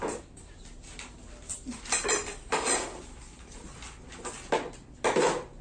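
Dishes clinking and grape leaves rustling as stuffed vine leaves are rolled by hand: a handful of short clatters, the loudest about five seconds in.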